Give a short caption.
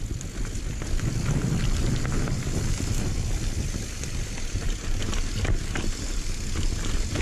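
Wind rushing over the microphone with the rumble and clatter of a mountain bike descending a rough dirt singletrack: tyres on dirt and frequent small rattles from the bike.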